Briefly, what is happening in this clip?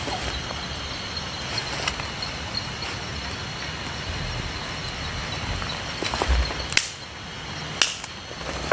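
Forest ambience with a faint steady high drone.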